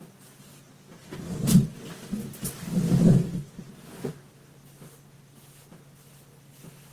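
Handling sounds of a plastic comb being worked through hair: soft rustling with a few sharp clicks about one and a half to two and a half seconds in, the loudest near the start of them.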